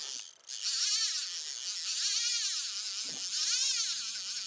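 Fly reel's drag whining as a hooked carp runs and pulls line off the spool, the pitch rising and falling with the speed of the run. It breaks off briefly about half a second in.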